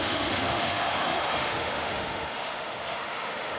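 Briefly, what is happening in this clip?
Airbus A319's CFM56 turbofan engines at takeoff thrust as the jet lifts off and climbs away. A loud, dense jet noise carries a whining fan tone that slides down in pitch.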